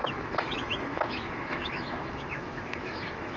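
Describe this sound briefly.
Silkie mother hen giving short, sharp single clucks, about seven scattered through, with faint high chirping in the background.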